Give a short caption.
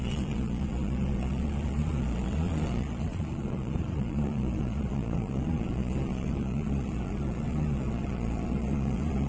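A motor vehicle's engine running steadily while driving, heard from on board, over road noise.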